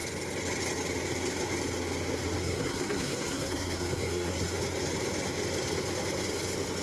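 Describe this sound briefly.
Farm engines running steadily with a constant low hum: a rice combine harvester working through the wet, muddy field, together with a small engine-driven water pump that is draining water from the field.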